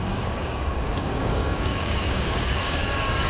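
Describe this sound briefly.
A door slowly swinging open.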